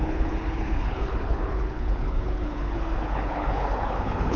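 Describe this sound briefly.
Teverun Blade GT II electric scooter being ridden along a path: a steady rush of wind on the microphone and tyre rumble, with a faint steady hum for most of the time and a few sharp knocks.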